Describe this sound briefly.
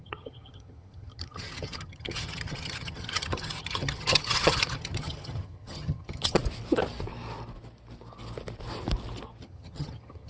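Puppy chewing a hard pretzel.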